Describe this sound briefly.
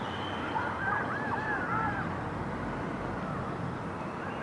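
Outdoor ambience with a steady background hum.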